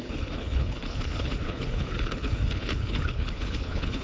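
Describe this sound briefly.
Wind buffeting the microphone of a GoPro on a moving road bicycle.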